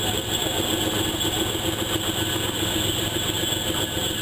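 Steady rumble and hiss of a standing railway locomotive.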